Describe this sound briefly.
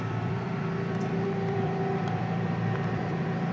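Kubota M135GX-II tractor's four-cylinder turbo diesel engine running at a steady speed, heard from inside the cab as the tractor drives across the field.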